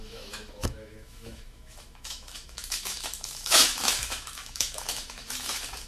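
A foil trading-card pack wrapper crinkling and tearing as it is opened by hand, the crinkling loudest about three and a half seconds in. A single sharp click comes about half a second in.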